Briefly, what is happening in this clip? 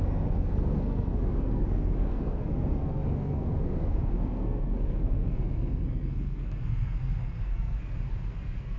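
Steady tyre and wind noise inside the cabin of a Tesla electric car at highway speed, a low rumble with no engine note.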